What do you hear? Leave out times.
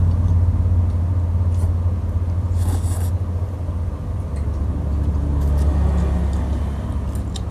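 Someone eating noodle soup: short clicks of chopsticks and a spoon against a glass bowl, and noodles being slurped. Under it runs a steady low rumble, the loudest sound.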